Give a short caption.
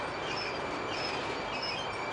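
Empty autorack cars of a freight train rolling slowly past, the steel wheels squealing with a steady high pitch over the rumble and clicking of the trucks.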